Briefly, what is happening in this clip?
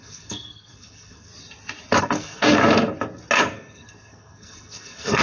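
Plywood table top being set onto its wooden frame and knocked into place.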